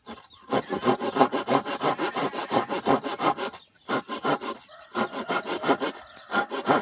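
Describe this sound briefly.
Hand tools cutting into a pumice concrete building block.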